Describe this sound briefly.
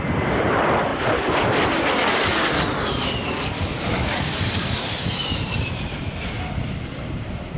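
A-10 Thunderbolt II's twin TF34 turbofan engines whining and rushing as the jet flies a tight level turn past the crowd.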